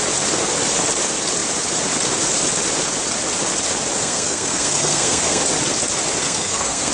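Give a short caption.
Cloudburst: heavy rain pouring down onto paving, a steady dense hiss.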